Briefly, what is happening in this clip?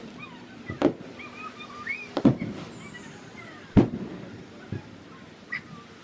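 Aerial firework shells bursting in a series of sharp booms, about nine of them at irregular spacing, some louder and some fainter.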